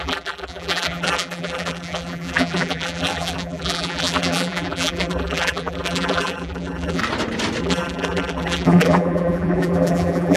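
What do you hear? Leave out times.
Irregular metallic clinking and rattling of linked machine-gun ammunition belts and gun parts being handled, over a steady background hum.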